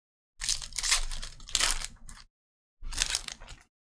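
Foil trading-card pack wrapper being torn open and crinkled, in two bursts: a longer one starting about half a second in and lasting about two seconds, then a shorter one about three seconds in.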